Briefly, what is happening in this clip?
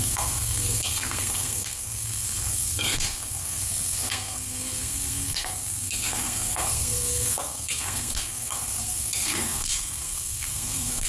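Raw peanuts deep-frying, fully submerged in oil in a wok, with a steady sizzle. A metal spatula stirs them, giving frequent sharp clicks and scrapes against the wok.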